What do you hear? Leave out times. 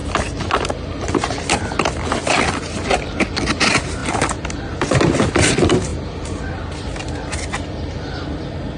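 Packaging being handled: crinkling plastic wrap and cardboard give an irregular run of crackles and clicks.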